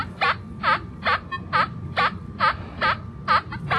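Nokta Triple Score metal detector in Relic mode with iron reject at five, giving short warbling tones that dip and rise in pitch, a little over twice a second, as the coil sweeps over a large buried piece of iron. This is the detector's iron response, signalling big iron rather than a good target.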